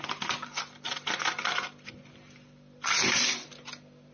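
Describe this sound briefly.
A small cardboard pill box being opened and handled: irregular clicks and rustling of the card flaps and the folded paper leaflet.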